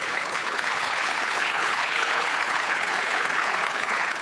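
Studio audience applauding steadily, with laughter, in response to a comedian's punchline.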